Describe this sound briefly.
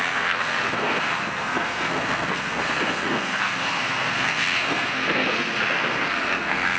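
Propeller engine of an IAR 46S light aircraft in flight overhead, a steady drone that swells and fades a little as it passes.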